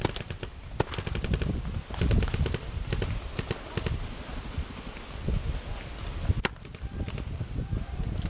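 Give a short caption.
Paintball markers firing.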